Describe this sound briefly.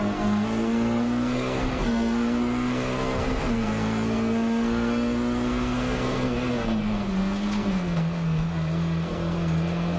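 Race car's engine heard from inside the stripped cabin.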